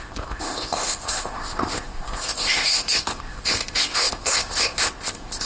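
Old clear tape being pulled off its roll and wrapped around a rolled-up rubber conveyor belt: a rasping, crackling peel with a quick run of sharp crackles around the middle.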